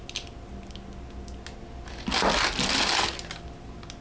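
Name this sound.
tissue paper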